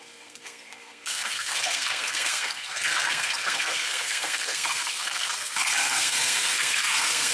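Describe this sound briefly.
Kitchen sink tap running in long stretches while dishes and mugs are washed by hand, with quieter gaps of handling in between.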